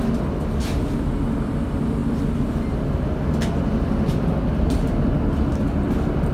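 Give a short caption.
Steady low rumble and drone inside the passenger saloon of a Class 156 diesel multiple unit.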